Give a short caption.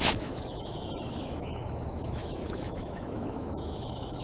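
Soil-crusted oval aluminium identity disc (a WWII-style dog tag) rubbed briskly against trouser fabric to clean it.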